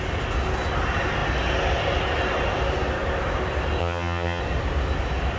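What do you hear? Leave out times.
Distant jet airliner engines running: a steady rumble and hiss.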